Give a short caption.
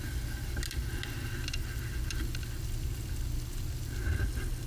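Rust-removal electrolysis bath fizzing.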